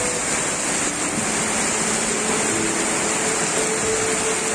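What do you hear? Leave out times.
Flash floodwater rushing and heavy rain falling: a dense, steady roar of water noise that does not let up.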